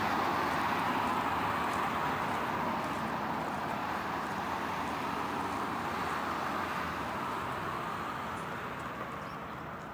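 Jet aircraft engine noise: a steady rushing sound, strongest in the middle range, fading gradually throughout.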